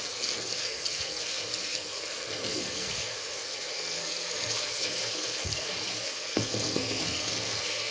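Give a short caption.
Onion-tomato masala sizzling as it fries in a pot, stirred with a wooden spoon. Steady sizzle.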